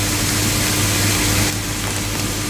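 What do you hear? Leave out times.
Food sizzling in a hot steel wok while a metal spatula stirs a fish mixture.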